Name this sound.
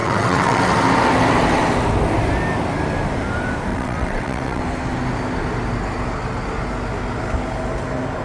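traffic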